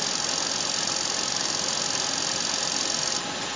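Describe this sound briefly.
Homemade permanent-magnet generator rig built from an e-rickshaw motor running steadily at speed, a constant mechanical whirr with several fixed pitches, and a high hiss that cuts in and out.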